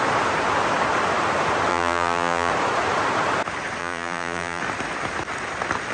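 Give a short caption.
Steady rain falling, a dense hiss.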